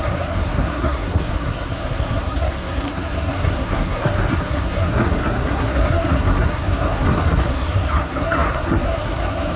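Steady low rumble with faint scattered creaks and ticks, picked up by a camera sealed inside a high-altitude balloon payload as it swings at altitude.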